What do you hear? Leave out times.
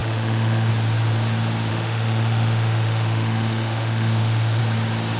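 Cabin drone of a Cessna 310's twin piston engines and propellers in cruise descent.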